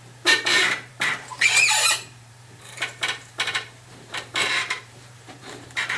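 Hand work on a carpet edge while it is stretched onto tack strip with a power stretcher: irregular scraping, rubbing and knocking, with a short squeak about one and a half seconds in.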